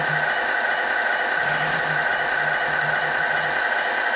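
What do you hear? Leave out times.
Model concrete mixer truck's electric drum drive running steadily with a gear whine as it discharges wet concrete down the chute.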